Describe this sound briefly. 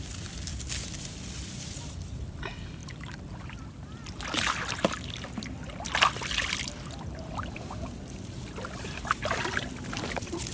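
Shallow floodwater splashing and trickling, with wet grass rustling as hands search through a grass clump.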